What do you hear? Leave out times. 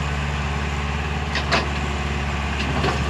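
Tracked excavator's diesel engine running steadily while it loads broken rock into a dump truck.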